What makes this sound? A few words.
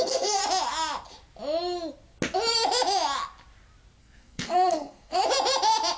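baby laughter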